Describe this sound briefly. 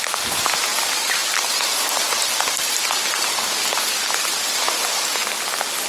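Steady rain falling on a lake surface, with scattered sharp ticks throughout.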